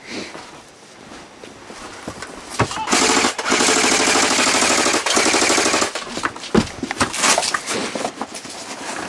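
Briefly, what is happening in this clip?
Airsoft guns firing on full auto.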